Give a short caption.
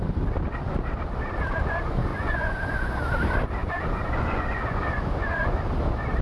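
Wind buffeting the microphone of a helmet-mounted GoPro in an open skeleton housing as a road bike rides at race pace.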